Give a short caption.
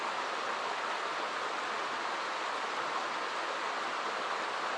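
Small stream running in little cascades over rocks, a steady, even rush of water.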